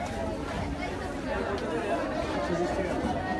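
Indistinct chatter of many overlapping voices: the hubbub of vendors and shoppers in a busy fish market.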